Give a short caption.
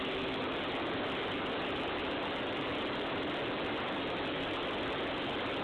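Yamaha Blaster 200 ATV's two-stroke single-cylinder engine running at speed through a Toomey Racing expansion-chamber exhaust.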